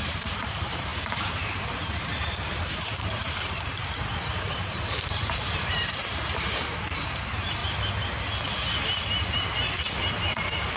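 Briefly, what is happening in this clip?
Outdoor ambience: a steady low rumble under high chirping calls.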